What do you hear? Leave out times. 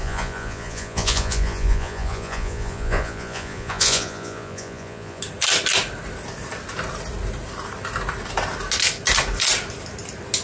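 Fluted pastry wheel rolling through partly baked crispbread dough on a parchment-lined metal baking tray: faint, scattered clicks and light scrapes, with a few sharper ticks later on.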